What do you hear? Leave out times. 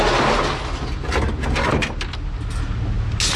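Scrap metal clanking and scraping as it is dragged and tossed out of a pickup truck bed: irregular bangs and longer rattling crashes over a steady low rumble.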